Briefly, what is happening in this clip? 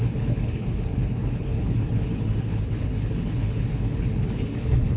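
A car driving on a country road, heard from inside the cabin: a steady low rumble of engine and tyre noise.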